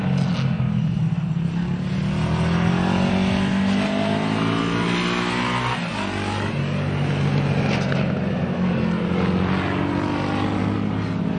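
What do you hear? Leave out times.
Yamaha SRX250 single-cylinder four-stroke motorcycle engine revving under load on track, its pitch climbing through the gears and dropping off again several times as the bike accelerates and slows for corners.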